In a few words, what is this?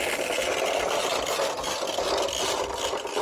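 toy lawnmower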